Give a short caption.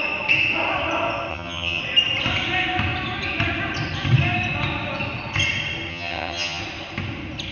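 Basketball being dribbled on a hardwood gym floor, with sharp thuds at uneven intervals and high squeaks of sneakers on the court. Players' voices call out in the echoing hall.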